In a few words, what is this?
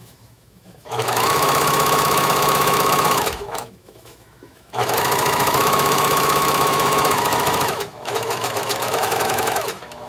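sewing machine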